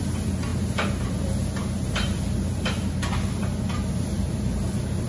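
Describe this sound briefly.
Metal spatula clanking and scraping irregularly on a flat-top griddle as chopped cheesesteak meat is worked, over the steady sizzle of the frying meat and a low hum.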